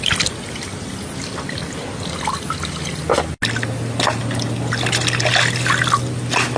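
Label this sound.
dripping water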